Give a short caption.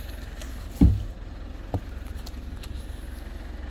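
Steady low wind rumble on the microphone, with scattered crunches and clicks as a horse bites and chews a green apple.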